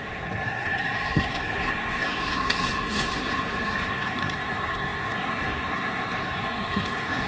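Steady running noise of a car heard from inside its cabin as it rolls slowly, with a steady hum and a few faint ticks over it.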